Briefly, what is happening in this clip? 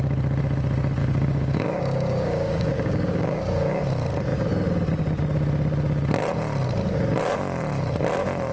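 Harley-Davidson Street Rod's 750 cc V-twin idling through its exhaust.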